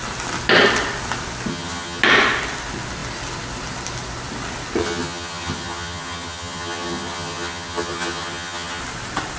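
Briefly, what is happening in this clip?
Chef's knife coming down through radishes and carrots onto a bamboo cutting board.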